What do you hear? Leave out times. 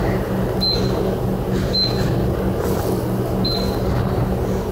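Royal Vision bottle-drop vending machine keypad beeping as its buttons are pressed.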